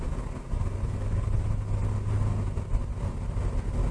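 Cabin noise of a 2012 Corvette Grand Sport convertible cruising: steady tyre and road noise under the low hum of its LS3 V8, with a steady low drone standing out for about two seconds in the middle. Nice and quiet for the car, with no rattles.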